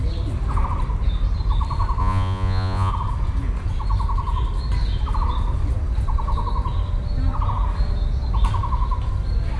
Sitting in the park, Construction noise, Birdsong, Insects sound, Aircraft flying through
Binaural recordings
Taipei City, Taiwan, 15 March 2014